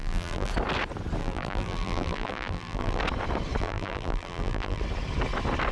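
Wind buffeting a microphone mounted on the outside of a moving pickup, in irregular gusts over a steady low rumble of road and tyre noise.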